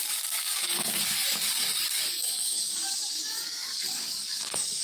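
Garlic cloves sizzling in hot oil in a steel kadhai for the tempering. The sizzle is loudest at first and dies down over the first few seconds. There is a light click about a second in and a sharper one near the end.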